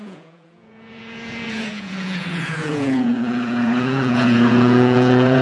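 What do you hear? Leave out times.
Hyundai i20 R5 rally cars' 1.6 turbo four-cylinder engines at full throttle on a stage.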